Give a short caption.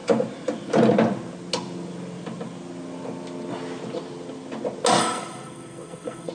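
Scattered light clicks and taps of an Allen key working the lugs of a breaker in a metal electrical panel.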